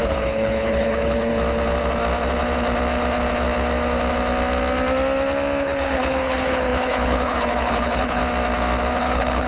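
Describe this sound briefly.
Suzuki GSX-R 750's inline-four engine pulling hard on track, heard from the bike itself.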